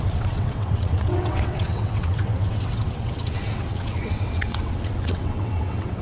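Small clicks and rustles of hands picking fish out of a muddy cast net, with a few sharper clicks in the second half, over a low steady hum.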